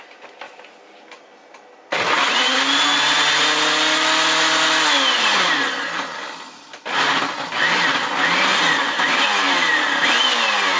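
Countertop blender running on frozen fruit and ice: after a few light clicks, it starts suddenly about two seconds in, its motor pitch sags and it briefly cuts out a little after the middle, then it restarts with its speed rising and falling over and over as the ice gets stuck in the blade.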